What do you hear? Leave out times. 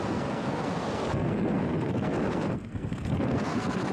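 Wind buffeting the camera microphone of a skydiver descending under an open parachute.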